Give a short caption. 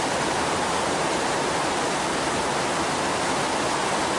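Heavy rain pouring down steadily in a downpour, a dense, even hiss with no let-up.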